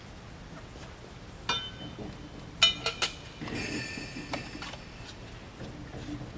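Metal tools and engine parts clinking as the rear of a Pratt & Whitney 545A turbofan is taken apart by hand: a clink about one and a half seconds in, a quick run of three about a second later, then a short metallic ringing, each ringing briefly.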